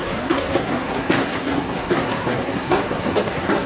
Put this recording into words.
Duplicator, Sony Hi-MD MZ-RH1+Sony ECM-MS907